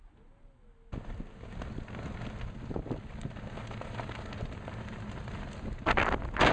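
Wind buffeting the microphone on a ship's open deck, cutting in suddenly about half a second in and gusting harder near the end. Before it, a faint wavering tone.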